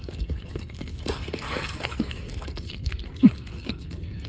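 Water sloshing and trickling as someone works by hand in water, with a short plop about two seconds in and a louder one a little after three seconds.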